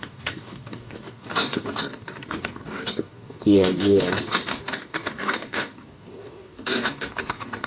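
Metal tension rods on a tom drum being turned by hand, a run of small metallic clicks and rattles as they are finger-tightened before tuning with a key. A short spoken "yeah" comes about three and a half seconds in, and the sound cuts off suddenly shortly before the end.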